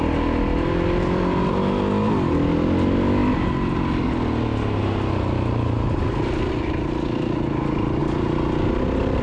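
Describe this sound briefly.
Dirt bike engine heard from on board, revving as it is ridden, its pitch climbing and dropping several times as the throttle opens and closes.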